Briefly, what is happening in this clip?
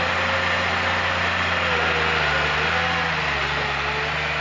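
Valmet 911.1 forest harvester's diesel engine running under working load, with a wavering hydraulic whine as the crane and Moipu 500 head work.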